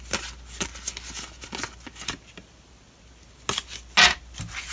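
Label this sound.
trading cards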